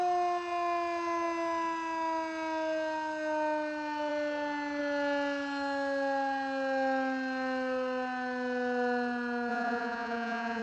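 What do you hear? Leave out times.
Federal Signal 2001-130 single-tone rotating electromechanical siren winding down after a test sounding, its tone falling slowly and steadily in pitch.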